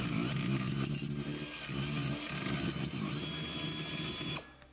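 Pneumatic wrench on a long extension running steadily, backing a bolt out of the bracket beneath the oil reservoir, with a buzz and an air hiss, then cutting off suddenly near the end.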